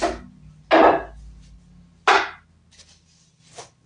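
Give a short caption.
Wooden cane striking a wooden wing chun dummy.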